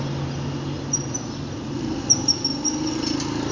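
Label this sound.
engine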